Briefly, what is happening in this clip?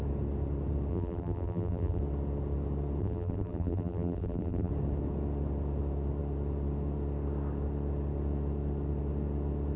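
Benelli 502C's 500 cc parallel-twin engine through its stock exhaust, cruising at a steady throttle, heard onboard from the bike itself.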